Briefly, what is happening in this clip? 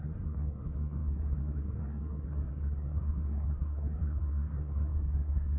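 Steady low rumble of outdoor background noise.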